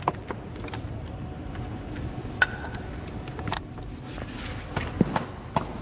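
Scattered metal clicks and taps as a long metal hand tool is fitted into and worked against the metal cage of a drill-pipe camera running tool, with one brief metallic ring about halfway through.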